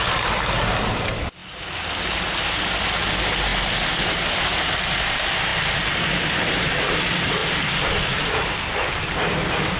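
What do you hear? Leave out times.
LGB G-scale model train running on garden track: small electric motor whirring and wheels rolling over the rails, growing louder as the railcar comes close.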